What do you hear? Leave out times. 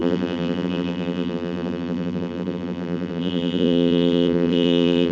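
Benelli TNT 600i inline-four with a loud aftermarket Ixil exhaust, heard from the saddle while riding. The engine note climbs and falls several times as the bike accelerates through the gears and eases off.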